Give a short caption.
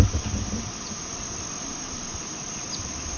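Steady chorus of insects.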